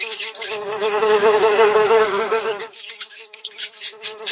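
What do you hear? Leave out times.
A fly buzzing steadily, swelling louder and fading again several times as if passing close, with a thin patter of high clicks over it.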